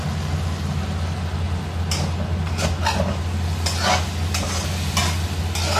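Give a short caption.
Spatula scraping and stirring peas and meat in a stainless steel wok over a steady frying sizzle and low hum.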